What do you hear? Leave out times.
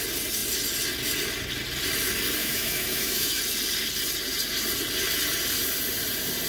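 High-pressure drain jetter running: a steady rush and hiss of water as the jet hose works through a blocked drain pipe, with spray escaping from the open pipe fitting, clearing the blockage.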